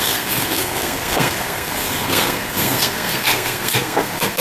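Fillet knife cutting along a northern pike's backbone: faint, irregular scraping and ticking as the blade rides the spine, with two sharper clicks near the end.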